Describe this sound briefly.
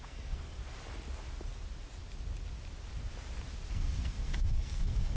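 Rustling and handling noise from a hunter's clothing and kit as he moves and brings a scoped air rifle up to aim, with a few faint clicks.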